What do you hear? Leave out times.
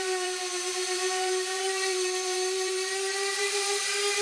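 Random orbital sander running on an MDF panel, a steady whine.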